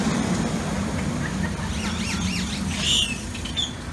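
Fire engine's diesel engine running as the truck drives past, its low drone fading as it moves off. About two seconds in comes a brief, quick up-and-down high warble, and a short high squawk follows a second later.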